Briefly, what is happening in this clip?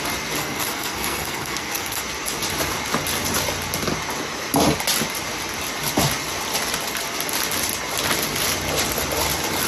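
Plastic packaging rustling and crinkling while a boxed unit is unpacked from black foam inserts, with scattered soft knocks and clicks of handling.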